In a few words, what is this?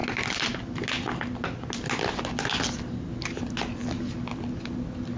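food pouch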